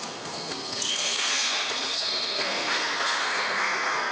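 Sounds of an indoor basketball game in a sports hall: the ball bouncing, short high squeaks, and a wash of noise that swells from about a second in, all echoing in the hall.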